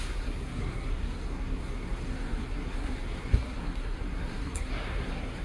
Xinyi Road, Taipei - Traffic Sound
Traffic Sound, Binaural recordings, Zoom H6+ Soundman OKM II
Taipei City, Taiwan, 10 January 2014, 14:54